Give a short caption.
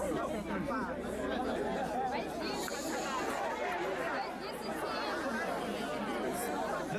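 Speech: a man talking with several voices from a crowd overlapping in chatter around him.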